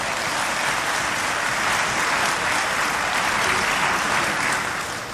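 Members of parliament applauding in the chamber, a dense even clapping that starts at once and dies away near the end.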